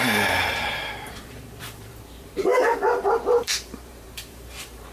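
Dog vocalizing: a loud cry falling in pitch at the start, then a quick run of about five short barks about two and a half seconds later, followed by a sharp click.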